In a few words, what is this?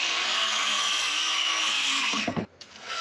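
power saw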